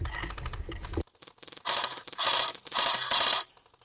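Airsoft guns firing full-auto in three bursts of rapid clicks. Before them, a loud rumble with clicking cuts off suddenly about a second in.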